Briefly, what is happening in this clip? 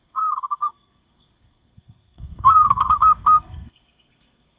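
Zebra dove (perkutut) cooing.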